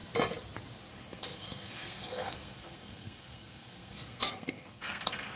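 Pakoras sizzling as they deep-fry in hot oil in a metal wok. A perforated slotted spoon scrapes and clinks against the wok a few times as they are lifted out, loudest about four seconds in.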